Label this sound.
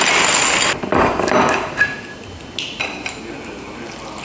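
cereal pouring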